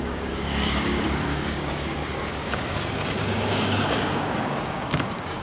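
Street traffic noise: a steady low hum of motor vehicles, with a few light clicks about five seconds in.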